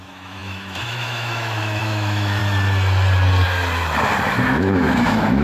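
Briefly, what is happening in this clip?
Skoda Fabia R5 rally car's 1.6-litre turbocharged four-cylinder engine revving hard, its pitch rising and falling through throttle lifts and gear changes as the car is driven through snowy bends.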